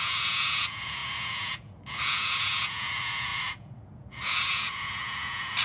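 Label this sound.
animal call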